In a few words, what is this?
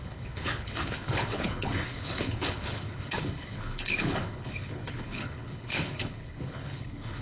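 handling noise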